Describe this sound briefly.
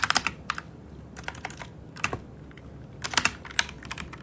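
Typing on a keyboard: short runs of quick key clicks with pauses between them.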